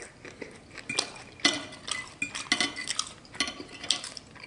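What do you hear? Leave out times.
Steak knife and fork clicking and scraping on a plate as steak is cut, with close-up chewing between cuts.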